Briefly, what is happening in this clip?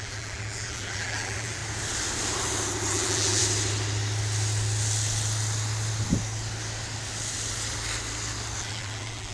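Snowstorm wind rushing against a phone microphone in uneven gusts, over a steady low hum.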